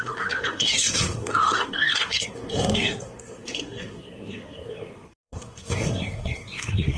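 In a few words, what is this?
budgerigar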